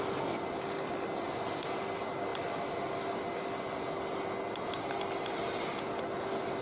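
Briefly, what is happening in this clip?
Standing Tobu 10000 series electric train idling.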